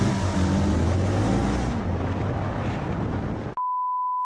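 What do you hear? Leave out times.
Police motorcycle siren during a pursuit.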